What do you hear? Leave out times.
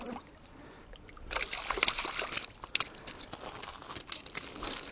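Footsteps crunching over a loose stone and gravel shore.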